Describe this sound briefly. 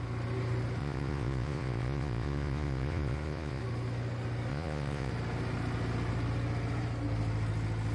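YuMZ-80 tractor's diesel engine running steadily under load while puddling a flooded paddy, heard close from the cab with a strong low hum.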